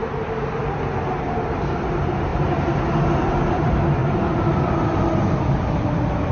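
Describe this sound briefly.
BART Fleet of the Future train pulling into a station platform: wheels on rail and traction motors running loud, with a whine of several tones that slowly fall in pitch as the train slows.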